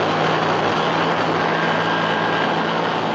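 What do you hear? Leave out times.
Snowmobile engine running at a steady cruising speed, heard from the sled it is towing, with a constant rushing noise of travel over snow.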